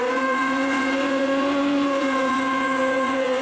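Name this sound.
motorcycle engine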